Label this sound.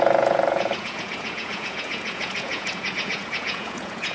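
animal calls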